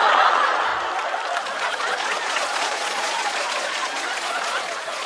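Studio audience applauding after a punchline, loudest at the start and slowly dying down.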